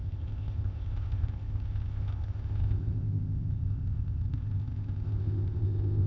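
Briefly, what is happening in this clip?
A 2011 BMW R1200GS's air-cooled boxer twin running under way, picked up by a windshield-mounted action camera.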